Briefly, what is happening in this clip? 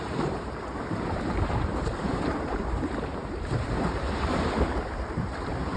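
Small sea waves lapping and washing up onto a sandy shore.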